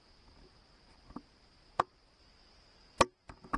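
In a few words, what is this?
clicks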